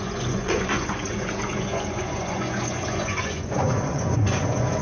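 Cold water poured from a jug onto boiled noodles in a steel bowl, rinsing them so they stop cooking: a steady splashing pour that tails off about four seconds in, then a brief thump.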